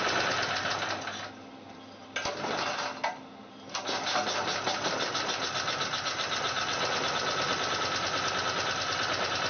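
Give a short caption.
A portable generator's small engine, fuelled with hydrogen and with its exhaust recirculated into the intake, starts and runs with a fast, even firing beat. It stumbles briefly just after catching.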